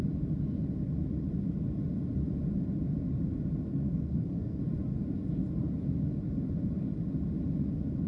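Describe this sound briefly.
Steady low roar inside the cabin of a Boeing 737-700 climbing after takeoff: its CFM56-7B turbofans and the airflow over the fuselage, heard from a window seat over the wing, with no change in pitch.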